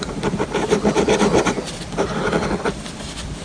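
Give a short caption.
Ballpoint pen scratching on paper in quick, short, repeated strokes, faint.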